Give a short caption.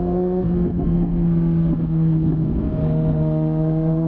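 Kawasaki Z900 inline-four engine through a LeoVince LV10 slip-on exhaust, heard onboard while riding: the note climbs with the revs several times, steps in pitch at gear changes, and holds steady between.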